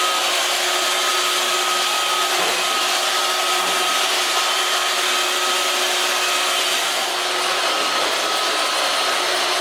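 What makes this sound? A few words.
robot vacuum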